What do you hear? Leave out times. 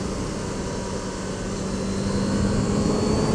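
Motorcycle engine running at a steady cruising pitch under a constant rush of wind on the microphone.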